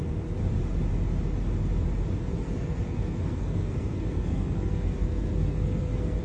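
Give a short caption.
Steady cabin noise inside an Airbus A320 in flight: a low rumble of engines and airflow.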